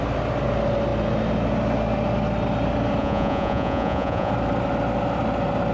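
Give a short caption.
John Deere 6310 tractor's 4.5-litre four-cylinder diesel engine running steadily.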